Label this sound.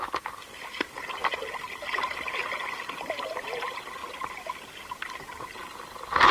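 canoe paddling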